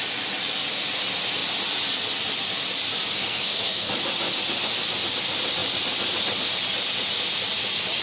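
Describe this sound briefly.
Mini dal mill machine running steadily, with pulses passing through it and over its screen: an even, loud, high hissing rush.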